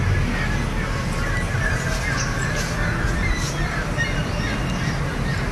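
Crows cawing faintly over a low, steady outdoor background, with a few brief clicks about one and a half to three and a half seconds in.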